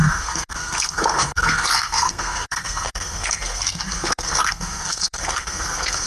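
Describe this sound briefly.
Close-miked chewing and mouth sounds of a person eating rice and curry by hand, with many irregular short clicks and smacks.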